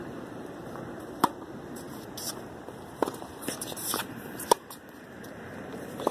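Tennis balls struck by rackets in a rally: four sharp hits about a second and a half apart, alternating louder and fainter as the ball goes back and forth across the net.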